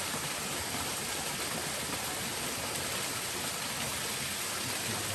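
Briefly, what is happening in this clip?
A small waterfall pouring steadily over boulders and splashing into a shallow rock pool.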